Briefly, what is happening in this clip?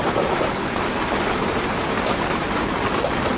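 Irregular small clicks, taps and scraping from handling brake pads and their metal retaining clips, over a steady background hiss.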